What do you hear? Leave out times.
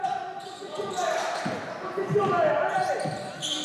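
A basketball bouncing on an indoor court during play, repeated sharp thuds, with people's voices across a large sports hall.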